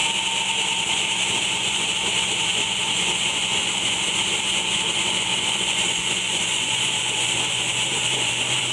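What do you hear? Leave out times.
Large sawmill band saw running steadily: a constant hiss over a low hum.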